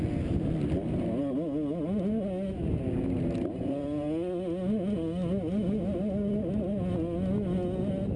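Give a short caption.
Motocross bike engine heard on board while racing, revving up and dropping back again and again as the rider works the throttle and gears over the track.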